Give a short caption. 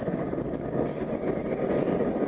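R32 subway car running through a tunnel, heard from inside the car at the front window: a steady loud wheel-and-track noise.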